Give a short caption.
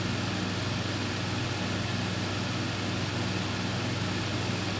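Steady hum of a running machine motor.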